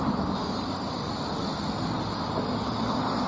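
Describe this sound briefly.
Insects in the grass giving a steady high-pitched trill, over a low rumbling noise.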